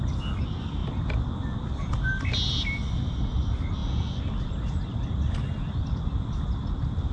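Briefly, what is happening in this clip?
Open-marsh ambience.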